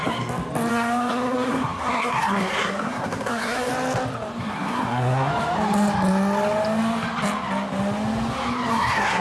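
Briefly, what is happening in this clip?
Car drifting in circles in tyre smoke: the engine revs rise and fall over and over while the rear tyres screech.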